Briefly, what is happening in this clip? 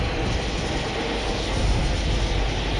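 A steady, loud mechanical drone with a low rumble underneath, unchanging throughout.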